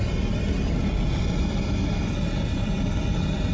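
Hand gas torch burning with a steady hiss, its flame heating a copper refrigerant line joint at an AC condenser service valve for soldering.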